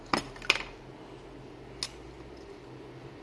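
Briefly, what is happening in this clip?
Small sharp clicks and taps from handling a mobile phone's circuit board and LCD on a hard workbench.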